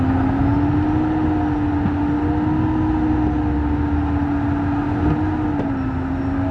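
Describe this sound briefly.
Heavy dump truck's diesel engine running under load to drive the hydraulic tipper hoist as the fully loaded bed rises.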